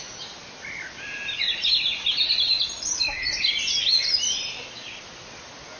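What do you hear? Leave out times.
Birds chirping and twittering in repeated bursts of high, quick calls.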